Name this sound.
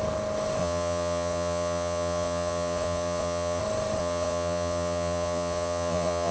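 boat engine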